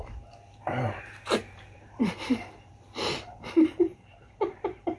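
Muffled hums and grunts from people with mouths full of pizza, with sharp breaths through the nose. A quick run of four short vocal bursts comes near the end.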